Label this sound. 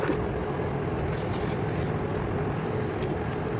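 background noise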